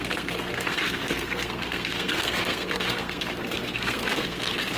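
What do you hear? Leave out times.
Continuous rustling and crinkling with many small irregular clicks, over a steady low hum.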